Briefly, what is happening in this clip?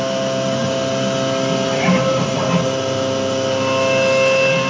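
Langmuir Systems MR-1 CNC mill cutting CPM 154 stainless steel: a 4 mm four-flute end mill spinning at 8,000 rpm, full-width slotting 0.020" deep at 77 inches a minute. The cut gives a steady high tone, with a few faint pitch sweeps.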